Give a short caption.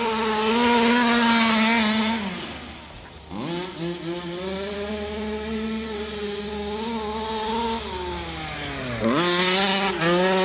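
Losi 5ive-T 1/5-scale RC truck's 30.5cc OBR two-stroke gas engine running under throttle as it drives.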